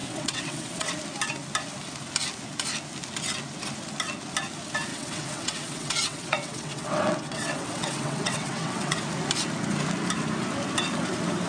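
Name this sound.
griddle cooking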